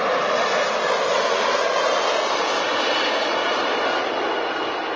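Airbus A340 airliner on final approach passing low and close, the loud, steady jet noise of its four engines at approach power, fading slightly near the end as it moves away.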